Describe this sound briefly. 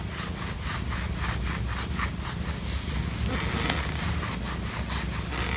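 Domestic cat purring steadily and softly as a wire massage roller rubs over its fur.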